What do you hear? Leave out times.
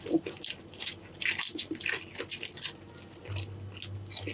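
A person eating a seafood boil close to the microphone: biting and chewing, with many sharp, irregular clicks and cracks throughout.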